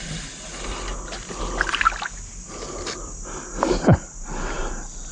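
Steady high chirring of insects along a creek, with a few light clicks, and one brief sharp sound falling in pitch about four seconds in, as a small hooked fish is swung out of the water.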